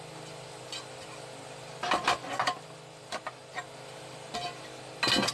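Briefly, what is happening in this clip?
Knocks and clicks of a metal inverter case and tools being handled on a workbench over a steady hum.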